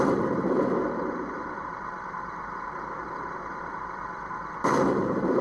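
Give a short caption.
The Tamiya 1/16 M551 Sheridan RC tank's built-in sound unit plays a steady simulated engine sound.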